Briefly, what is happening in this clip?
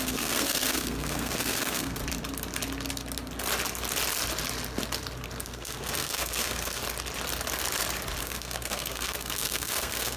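Plastic outer wrapper of a Nongshim Shin Ramyun five-pack crinkling as hands squeeze and turn the pack over. The crinkling is irregular.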